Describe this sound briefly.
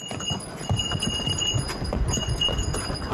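Donkeys' hooves clip-clopping irregularly on a stone path, with the bells on their harnesses jingling on and off.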